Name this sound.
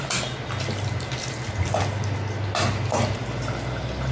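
pot and spoon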